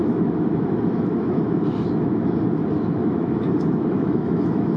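Steady airliner cabin noise: a loud, even rumble with a few faint clicks over it.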